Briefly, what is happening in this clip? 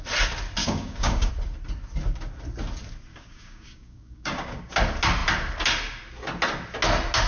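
Hands working at a GE Spacemaker dryer's sheet-metal front while its screws are fitted: scraping, knocking and rattling in two busy stretches.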